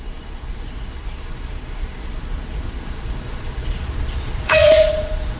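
A single air rifle shot a little under five seconds in: a sharp crack followed by a short ringing tone that fades within about a second. An insect chirps faintly and steadily, about twice a second, throughout.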